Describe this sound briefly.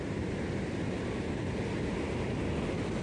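Ocean surf breaking and washing up the beach.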